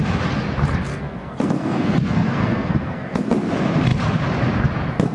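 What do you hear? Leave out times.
Aerial firework shells bursting in quick succession: repeated sharp bangs over a steady din from the display.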